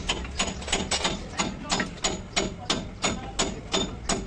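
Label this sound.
hammer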